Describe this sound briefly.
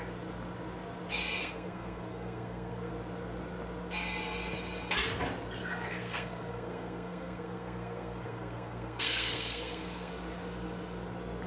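Steady low hum of an M7 railcar restroom, with a few scattered knocks.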